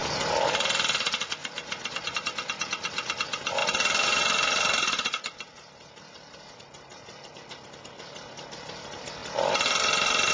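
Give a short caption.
Gas-powered jackhammer running and hammering rapidly, driving an Oz Post ground spike into the ground.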